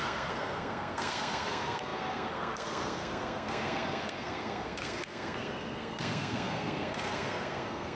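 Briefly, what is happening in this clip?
Badminton rally.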